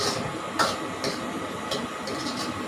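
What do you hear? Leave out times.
Metal ladle stirring diced potatoes in a metal wok, with irregular clinks and taps against the pan and a few longer scrapes.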